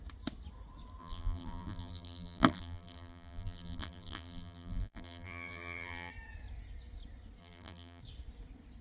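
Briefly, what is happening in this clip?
Wood fire of kindling chips and fruit-tree logs crackling, with scattered sharp pops.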